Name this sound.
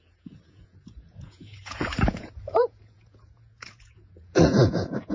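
splashing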